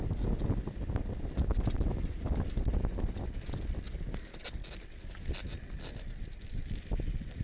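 Urban Terrain mountain bike coasting fast downhill: steady low rumble of tyres and wind buffeting the handlebar-mounted microphone, with scattered clicks and rattles from the bike over the road surface.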